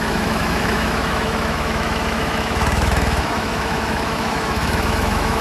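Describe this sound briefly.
Deutz-Fahr 6135C Warrior tractor's diesel engine idling steadily.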